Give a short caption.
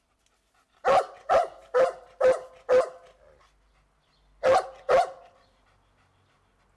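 A dog barking in bouts of several quick barks, with single barks in between.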